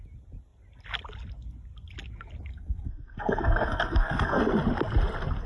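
Hooked lake trout thrashing at the surface beside a canoe, with two brief splashes early on and then about two seconds of loud, churning splashing from a little past the middle.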